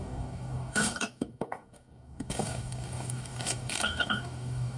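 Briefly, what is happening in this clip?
Big hammer striking a brass drift set on a wheel stud.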